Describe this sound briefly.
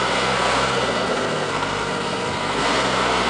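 GAZ-66 army truck's engine working under load as the truck pushes through deep snow.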